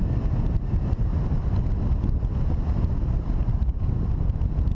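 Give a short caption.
Rushing airflow of a hang glider in flight hitting the glider-mounted camera's microphone: a steady, loud, low wind rumble.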